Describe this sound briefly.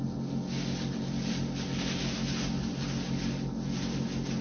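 Thin disposable plastic gloves crinkling as they are pulled onto the hands, in light intermittent rustles, over a steady low machine hum.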